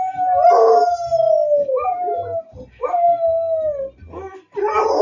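Two dogs howling together: three long drawn-out howls, one after another, each sliding slowly down in pitch. A rougher, noisier howl from the second dog overlaps about a second in and again near the end.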